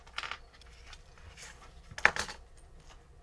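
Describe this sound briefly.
Small plastic parts bag crinkling as it is handled, and a few small black metal screws tipped out of it, clicking onto a cutting mat.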